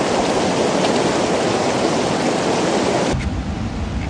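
Rushing mountain stream, a steady loud wash of water over rocks. About three seconds in it cuts off abruptly, leaving only a low rumble.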